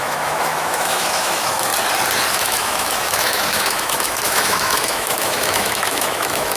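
Model train of silver push-pull coaches rolling past on model track, a steady rolling rumble with many rapid clicks as the wheels run over rail joints and points, the clicks growing thicker about one and a half seconds in.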